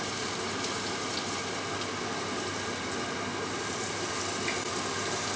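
Hot oil sizzling steadily in a small wok as handesh batter deep-fries.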